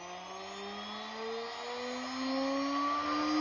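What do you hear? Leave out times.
1.5 kW Chinese CNC router spindle motor spinning up.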